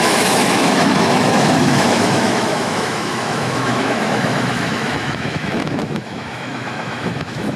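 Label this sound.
train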